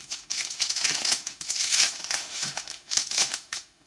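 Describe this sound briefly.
Foil Pokémon booster pack wrapper being torn open and crinkled by hand.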